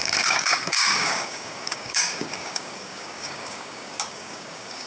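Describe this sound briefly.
Hands handling a Benjamin Wildfire PCP air rifle and its plastic rotary magazine: scattered plastic clicks and knocks.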